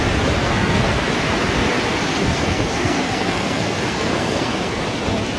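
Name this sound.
floodwater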